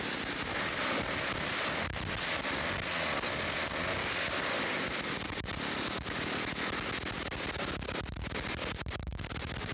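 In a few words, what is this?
chainsaw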